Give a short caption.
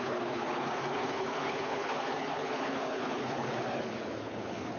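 A field of IMCA Sport Modified dirt-track race cars running hard in a pack, their V8 engines blending into one loud, continuous noise with pitches rising and falling as they go through the turns.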